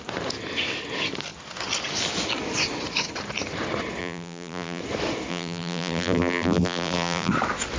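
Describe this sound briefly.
Rustling and clicking of tree straps and whoopie slings being handled and fastened around a tree trunk.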